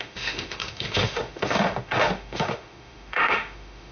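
Light clicks and taps as a plastic supplement bottle, a capsule and a water bottle with its cap are handled on a glass tabletop, with one sharper knock about three seconds in.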